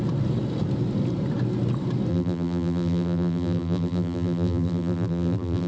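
Salgado-forming machine running steadily as it turns out meat croquettes: a constant motor and conveyor-belt drone with a few faint ticks.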